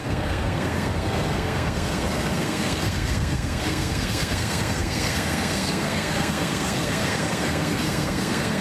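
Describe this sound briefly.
Mixed freight train of tank cars and covered hoppers rolling past: steel wheels running on the rails in a steady, loud, continuous noise.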